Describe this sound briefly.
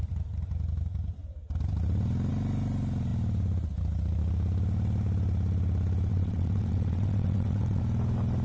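2007 Harley-Davidson Softail Custom's air-cooled V-twin running as the bike is ridden. The revs rise and fall again and again.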